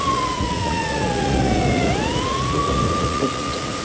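Ambulance siren wailing: one tone that falls slowly for about two seconds, then swings quickly back up and holds, over a low rumble.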